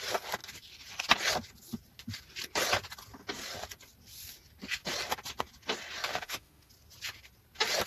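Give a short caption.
Paper rustling as the pages of a spiral-bound sketchbook are handled and turned.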